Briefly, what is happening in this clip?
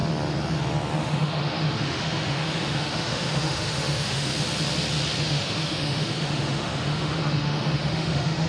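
Rolls-Royce 250 turboprop of a Cessna P210N Silver Eagle conversion running at taxi power, with a thin, steady high turbine whine over the propeller's hum.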